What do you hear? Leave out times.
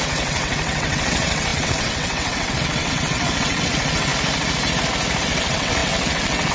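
Homemade bandsaw mill sawing lengthwise through a large acacia log: a steady drone of the mill's engine and blade running through the cut.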